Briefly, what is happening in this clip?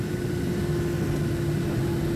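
Cabin noise of a Boeing 737 rolling out on the runway after landing: the jet engines hum with two steady tones that slowly fall in pitch as they spool down, over a low rumble.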